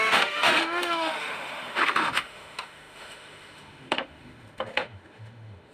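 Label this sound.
router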